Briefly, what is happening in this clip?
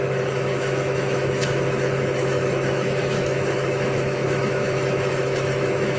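Steady machine-like hum made of several even tones, unchanging throughout.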